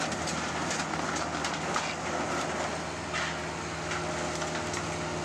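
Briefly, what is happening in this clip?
Bobcat 753 skid-steer loader's diesel engine running steadily while the machine breaks up and crushes a shed's wooden framing and corrugated metal sheeting, with continual cracking, snapping and scraping of wood and metal.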